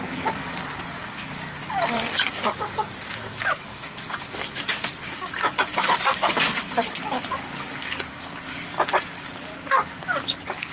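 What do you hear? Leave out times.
Mixed flock of chickens and helmeted guineafowl feeding: scattered sharp clicks and short calls.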